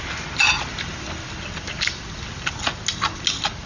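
Chewing crisp-fried battered anchovy fritters close to the microphone: an irregular scatter of small sharp crunches and clicks.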